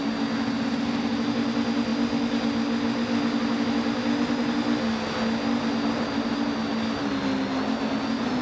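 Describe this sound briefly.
Quadcopter's electric motors and propellers humming, heard from its own onboard camera over a rush of wind. The hum's pitch shifts as the motors speed up and slow down.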